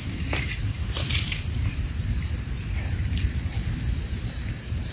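An insect drones steadily in one shrill high pitch, over a faint low rumble, with a few soft ticks.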